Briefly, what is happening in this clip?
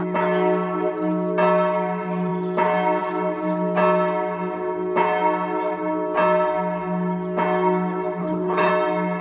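Church bells ringing a long wedding peal.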